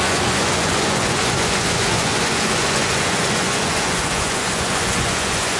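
Ocean surf surging and breaking over rocks in a narrow cove, a steady rush of churning water that eases slightly toward the end.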